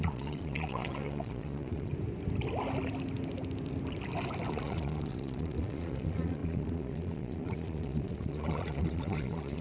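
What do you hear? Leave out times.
Wind rumbling on the microphone over shallow seawater lapping and splashing around rocks, with small splashes as hands reach into the water.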